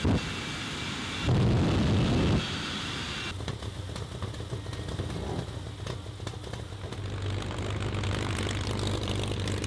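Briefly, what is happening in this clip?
A jet engine on a show school bus fires two loud blasts.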